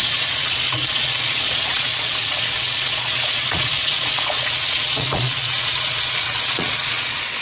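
Egg noodles in a stainless stockpot of water at a rolling boil, stirred with a wooden spoon that knocks against the pot a few times, over a steady low hum.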